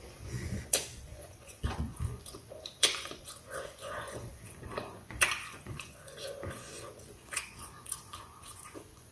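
A person chewing a mouthful of fried plantain close to the microphone: wet chewing and lip smacks with scattered sharp clicks at an irregular pace.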